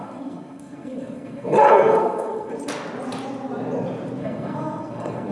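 A dog running an agility course gives one loud bark about two seconds in, with softer voices around it.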